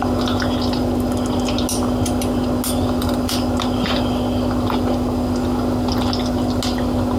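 Kitchen scissors snipping and working at the string tied around a rotisserie chicken: a few faint clicks and snips, scattered and irregular, over a steady low hum.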